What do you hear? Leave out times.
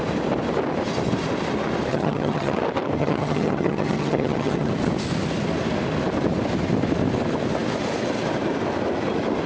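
Freight cars of a CSX mixed freight train rolling past close by: a steady, loud rush of steel wheels on the rails with clattering over the rail joints.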